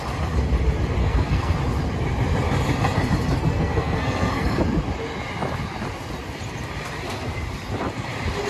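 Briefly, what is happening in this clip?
Freight train passing close by.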